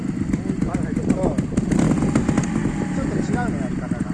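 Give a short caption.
Trial motorcycle engine running at low revs.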